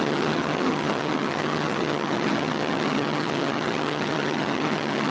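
Clear mountain stream rushing over rocks in a shallow riffle: a steady, even rush of water.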